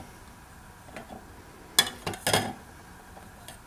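A handheld dissolved-hydrogen meter knocking against drinking cups as it is dipped into and moved between them: a few short clacks and clinks, the loudest cluster about two seconds in.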